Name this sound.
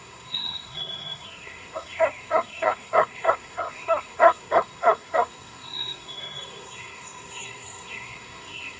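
turkey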